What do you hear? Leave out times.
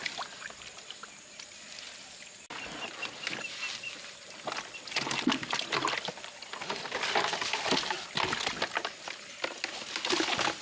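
Water splashing and sloshing with irregular knocks, as live fish are handled in a container of water.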